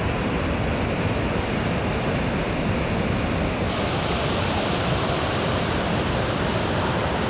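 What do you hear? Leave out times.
Steady rush of a mountain waterfall and rocky stream.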